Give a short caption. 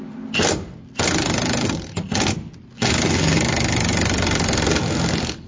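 Socket ratchet clicking and metal suspension parts clinking and scraping as the rear trailing arm of a Honda Integra is unbolted, in short takes joined by abrupt cuts.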